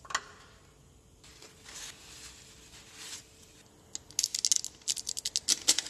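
Gloved hands unscrewing and handling a car's spin-on oil filter: a sharp click about a third of a second in, then a quick run of small clicks and rustles over the last second and a half.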